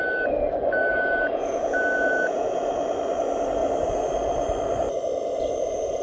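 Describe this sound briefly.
Scale RC Scania tipper truck reversing.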